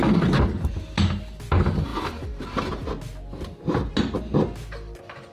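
Volvo 740 driveshaft being manoeuvred up into place and fitted to the gearbox output flange: a string of irregular metal clunks and knocks, with scraping and rubbing between them.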